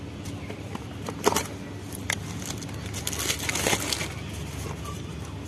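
Clear plastic wrap on a small cardboard earbuds box being slit and peeled off: faint crinkling and rustling with a few sharp ticks, busiest around four seconds in.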